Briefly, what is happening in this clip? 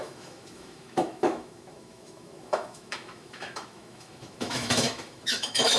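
Kitchen clatter.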